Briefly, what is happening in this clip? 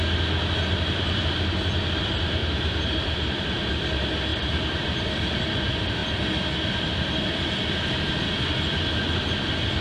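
Freight train passing.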